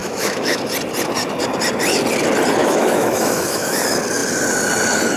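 Radio-controlled monster truck running on a dirt track, its tires churning loose dirt in a steady gritty scraping that grows louder about two seconds in. A faint thin whine from the truck's drivetrain comes in near the end.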